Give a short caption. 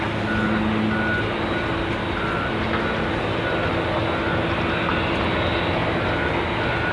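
Boeing 787-9 airliner taxiing.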